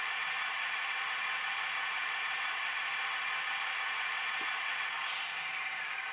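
Howes Class 165 DCC sound chip playing its sampled Perkins diesel engine sound through the small loudspeaker of the stationary model: a steady, thin mechanical hum with a hiss, which begins to fade near the end.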